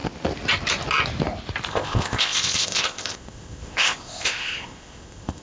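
Thin plastic packaging crinkling and crackling as it is handled, a run of crackles for a few seconds with one sharp loud crackle about three and a half seconds in, then a few faint clicks.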